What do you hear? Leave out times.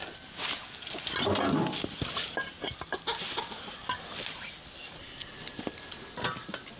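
Hollow clay bricks clacking and knocking as they are lifted and set down one by one.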